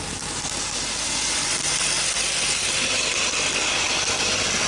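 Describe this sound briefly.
N-gauge model electric trains running on TOMIX canted track: the steady hissing rattle of small metal wheels rolling on the rails, with motor hum and a few sharp clicks over rail joints.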